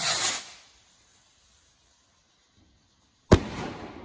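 A firework rocket launching with a hissing whoosh that lasts about a second, then, about two and a half seconds later, a single sharp bang as it bursts, with a tail that fades away.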